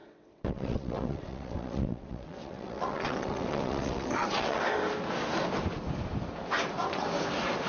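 A man grunting and breathing hard as he heaves on a long-handled socket wrench, tightening the anchor winch's mounting nuts from under the deck, with knocks of the metal tool. The sound starts suddenly about half a second in.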